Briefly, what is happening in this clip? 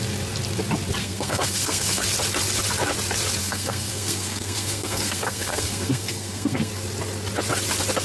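Onions frying and sizzling in an aluminium kadai while a ladle stirs and scrapes against the metal pan.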